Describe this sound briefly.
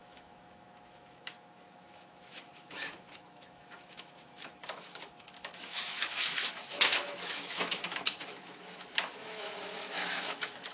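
Sheets of printer paper rustling and crinkling in irregular bursts as a cat paws and pushes at them on an inkjet printer, mixed with sharp clicks and taps.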